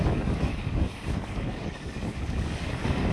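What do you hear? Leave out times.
BMW E36 3 Series sedan driven hard through a slalom, its engine running under load, much of it masked by wind buffeting the microphone.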